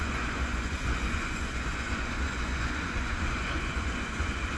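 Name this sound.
motorcycle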